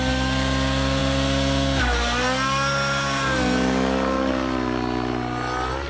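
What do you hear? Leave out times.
XLPower Specter 700 Nitro RC helicopter's nitro engine running hard in flight, its pitch dipping and rising again and again as the helicopter flips and turns through aerobatic manoeuvres.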